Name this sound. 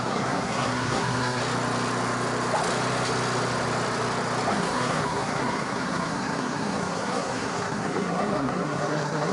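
snowblower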